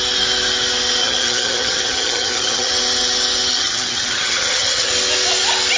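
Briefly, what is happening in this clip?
Electric pressure washer (1900 W DYLECT Ultra Flow Plus) running steadily, its motor and pump giving an even, high-pitched hum over a constant hiss.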